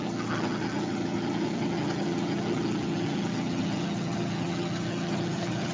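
Helisport CH-7 Kompress ultralight helicopter running on the ground with its main rotor turning, a steady, even engine and rotor hum that holds at one speed.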